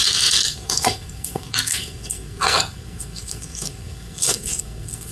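Clear green jelly slime squeezed and worked between the fingers, giving a string of wet crackles and pops. There is a dense burst of crackling at the start and a sharper snap about four and a half seconds in.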